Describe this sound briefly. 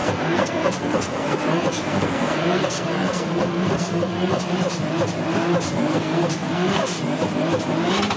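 Car engine held at high revs during a burnout, the revs wavering up and down as the spinning rear tyres squeal, with sharp crackles throughout.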